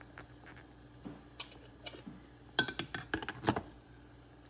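Metal tongs clinking against a steel saucepan and a car engine thermostat as they grip it in near-boiling water: a quick cluster of sharp clicks about three seconds in, with a few fainter ticks before it.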